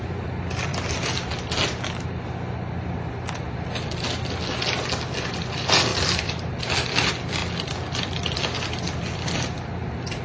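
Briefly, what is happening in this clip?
Water heating in a frying pan with a block of instant noodles, ticking and crackling irregularly as it starts to bubble, over the electric cooktop's steady low hum.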